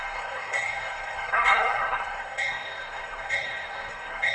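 Locomotive bell from an MTH Proto-Sound decoder in an HO-scale diesel model, ringing in steady strokes about once a second over the decoder's steady diesel running sound, with a short horn-like tone about one and a half seconds in. The bell marks the start of the first step of the F4 passenger/freight announcement sequence.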